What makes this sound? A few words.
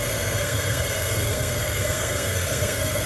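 pink noise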